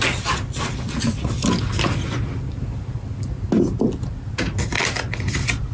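Scattered light clicks and knocks of small objects being handled and set down on a desk, with two louder knocks about three and a half seconds in.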